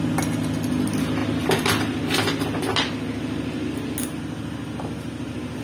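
Small metal clinks and taps from handling a metal rosin tin and rosin atomizer on a workbench, about seven sharp clicks in the first four seconds, over a steady low hum.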